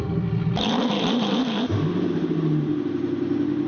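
Vehicle engines in quick succession: a low engine sound, then after a sudden change an engine revving with a wavering pitch, then an engine running more steadily.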